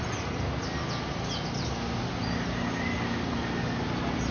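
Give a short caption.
Several tropical forest birds calling at once.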